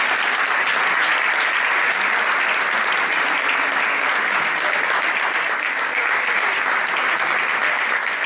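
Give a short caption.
Audience applauding.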